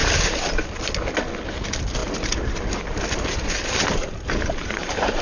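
Giant Talon hardtail mountain bike rolling down a dry dirt trail: its Maxxis Ikon tyres crunching over fallen leaves and dirt, with scattered sharp clicks and rattles from the bike over bumps. Wind buffets the microphone with a low rumble.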